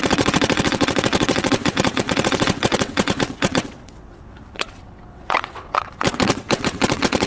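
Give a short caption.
Planet Eclipse Etha 2 paintball marker firing long, rapid strings of shots on compressed air, with three short breaks in the firing.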